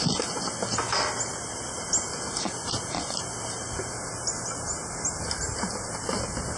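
Goat hooves knocking irregularly on a wooden plank bridge, the loudest knock just after the start, with faint short bird chirps behind.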